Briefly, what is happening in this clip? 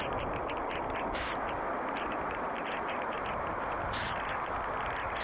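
Heavy rain pouring steadily: a dense hiss with a low rumble underneath, broken by many sharp ticks of drops landing close by.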